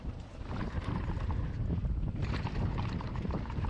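Wind buffeting the microphone over the rumble and clatter of a mountain bike riding down a dirt downhill track, with many short rattling clicks from the bike.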